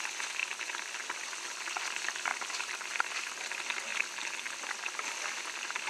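Chicken gravy simmering in a pan, bubbling and sizzling with a steady crackle of small pops as its water cooks down. A single sharper click comes about three seconds in.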